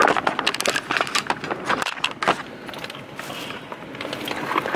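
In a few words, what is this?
handling noise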